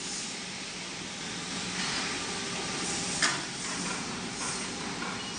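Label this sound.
machinery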